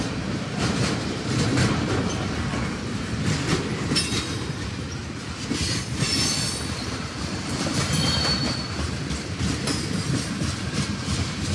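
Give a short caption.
Freight cars rolling past close by: a steady rumble of steel wheels on rail with rhythmic clacking as each set of wheels passes.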